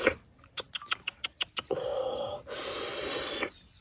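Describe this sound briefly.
Close food-handling sounds: grilled fish pulled apart by hand on a banana leaf and a spoon clicking and scraping in a coconut-shell bowl of sauce, a string of sharp clicks and short rustles.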